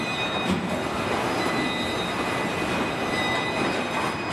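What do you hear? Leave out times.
Steady mechanical din of a robotic car-body welding line, with a few steady high-pitched tones running through it and occasional sharp clicks.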